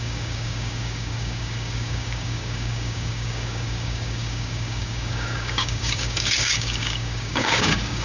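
Handling noises: a few light knocks and rustles, then a louder knock and rustle near the end, as the finned aluminium power resistor is set back down in its cardboard box. Under them a steady low hum.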